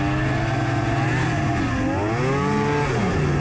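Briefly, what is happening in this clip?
Polaris Indy XLT 600 triple snowmobile's three-cylinder two-stroke engine running under way, its pitch rising and falling again and again as the throttle is worked, with a few steadier stretches between.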